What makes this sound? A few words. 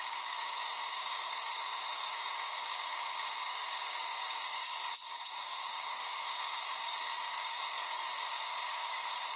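hiss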